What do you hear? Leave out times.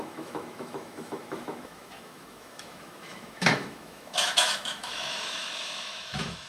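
Small Ricopa toaster oven being loaded and set.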